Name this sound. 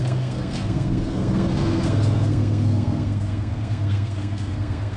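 vehicle engine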